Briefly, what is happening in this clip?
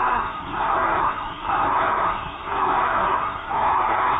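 Bull-headed shrike calling, slowed down.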